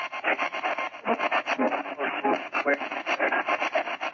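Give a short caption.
A modified AM/FM radio used as a spirit box, sweeping rapidly through stations.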